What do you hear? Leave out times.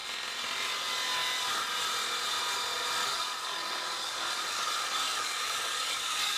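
Homemade bench saw (a circular saw mounted under the table) running and cutting as a crosscut sled is pushed through the blade, sawing through the sled's pine batten fence and Eucatex hardboard base.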